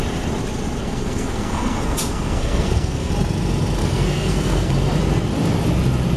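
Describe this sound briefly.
Volvo B5TL double-decker bus's four-cylinder diesel engine heard from on board, worked hard in the way enthusiasts call thrash. Its note rises and falls repeatedly as the bus pulls away and eases off through the bends.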